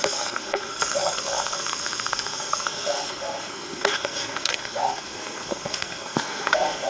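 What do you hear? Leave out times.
A cat chewing a freshly killed mouse.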